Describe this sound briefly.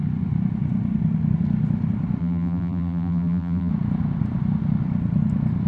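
Triumph Speed Triple 1200 RS three-cylinder engine running at low speed, heard from a microphone inside the rider's helmet.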